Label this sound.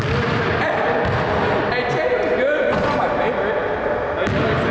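basketball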